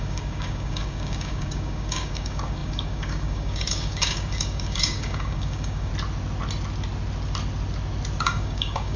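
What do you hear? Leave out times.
Shiba Inu eating from a stainless steel bowl: scattered clicks and clinks of teeth, tongue and food against the metal.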